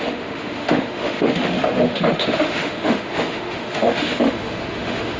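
Unpacking noise: paper and packaging rustling, with several sharp knocks and clacks of hard plastic vacuum parts being handled in the vacuum's plastic tank.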